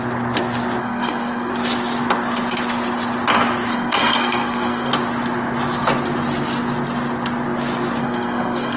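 Scattered clicks and knocks of hands handling plastic parts and wiring at a car's radiator support and hood latch. The two loudest knocks come about three and three and a half seconds in, over a steady low hum.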